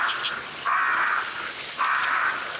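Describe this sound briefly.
A bird calling.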